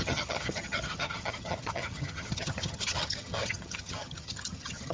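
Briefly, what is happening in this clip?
German Shepherd puppy panting close to the microphone.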